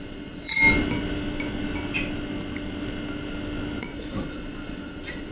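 A metal spoon strikes a plate with one sharp clink about half a second in, ringing briefly, followed by a few faint taps and clicks.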